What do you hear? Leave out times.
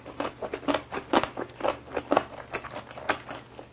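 Close-miked chewing with many crisp, rapid crunches: a person eating cucumber kimbap and boiled pork.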